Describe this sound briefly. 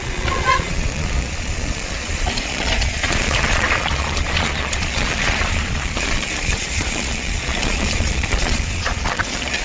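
Mountain bike riding fast down a dirt forest singletrack, heard from a camera on the rider: steady wind buffeting the microphone, with frequent knocks and rattles from the bike over the bumps.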